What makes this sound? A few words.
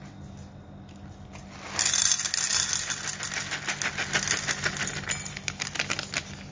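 food bag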